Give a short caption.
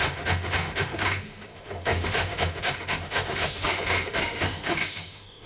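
Raw bottle gourd being grated on the coarse holes of a stainless steel box grater.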